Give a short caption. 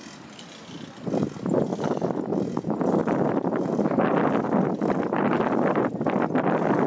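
Bicycle riding noise picked up by a phone on the moving bike.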